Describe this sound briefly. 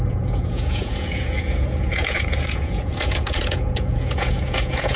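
Crinkling and crackling of a plastic snack bag being grabbed and opened.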